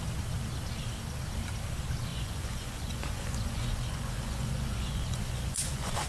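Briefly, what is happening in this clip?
Low, steady buzz of a fly.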